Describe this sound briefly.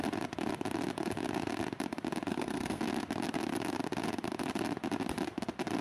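Daylight fireworks barrage firing continuously: a loud, steady roar of rapid shots and crackling stars, with no break.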